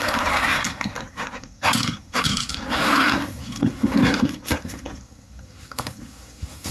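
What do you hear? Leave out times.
Dry cat food rattling into a wooden tray.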